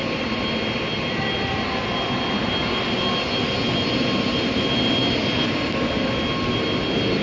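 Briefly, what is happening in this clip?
Steady rushing background noise of a large hall, with faint steady hums running through it.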